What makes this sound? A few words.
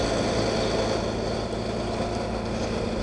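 engine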